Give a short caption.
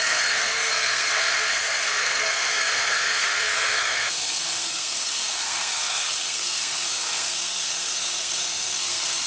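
Belt grinder running with a steel knife blade pressed against its abrasive belt: a loud, steady grinding hiss of metal being ground.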